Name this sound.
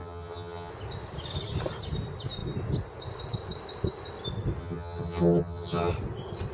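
bird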